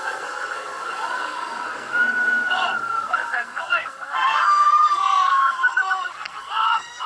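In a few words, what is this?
screaming people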